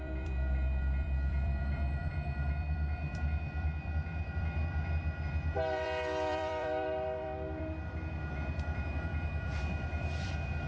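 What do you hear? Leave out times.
Union Pacific GP60 diesel locomotives' multi-chime air horn sounding the grade-crossing signal: long, long, short, long.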